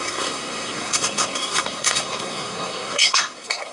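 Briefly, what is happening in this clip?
Shallow running river water splashing and sloshing as a fish is handled and cleaned in it.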